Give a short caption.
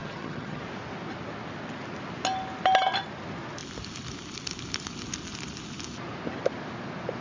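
Gyoza steam-frying in a frying pan over a campfire.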